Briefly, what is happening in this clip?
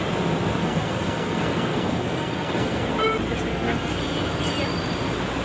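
LRT-1 light-rail train running through an elevated station, heard from on board.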